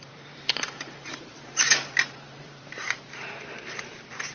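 Handling noises: a handful of sharp clicks and taps as a plastic quadcopter propeller is picked up and handled over papers on a counter, with a faint steady low hum underneath.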